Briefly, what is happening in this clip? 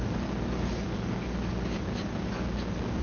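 Pencil scratching on paper in short, faint, scattered strokes while drawing, over a low steady hum.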